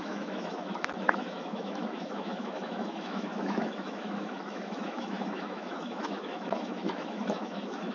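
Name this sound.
room tone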